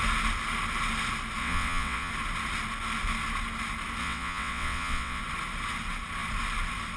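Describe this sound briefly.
Steady rush of wind and road noise on an outside-mounted action camera on a vehicle at highway speed, with a low hum of engine and tyres underneath.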